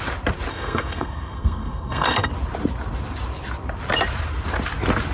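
Hands working damp fish-meal groundbait in a bucket: scattered soft rustles and knocks at irregular intervals, the loudest about two seconds in.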